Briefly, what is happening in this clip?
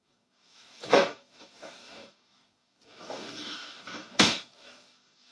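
Wooden shelf boards scraping as they are slid into a small wooden shelf unit and set down onto shelf pins.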